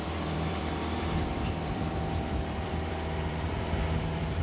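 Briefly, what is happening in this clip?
Band sawmill running, its engine note steady while the blade cuts through a cedar log with a dense hiss.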